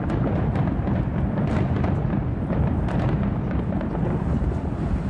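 A fireworks display of aerial shells bursting in a dense barrage: a continuous low rumble of booms with many sharp cracks on top.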